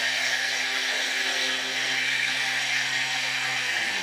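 Thermomix food processor running its blades at high speed, grinding rolled oats into flour: a steady motor hum with a rushing hiss. Near the end the motor winds down and the hum drops in pitch.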